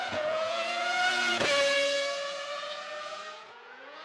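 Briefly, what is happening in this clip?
Ferrari Formula One car at full throttle.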